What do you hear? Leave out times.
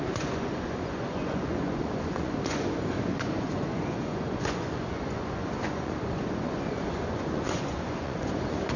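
Punches and strikes landing on a hand-held training pad: six sharp smacks at irregular spacing, over steady outdoor wind noise.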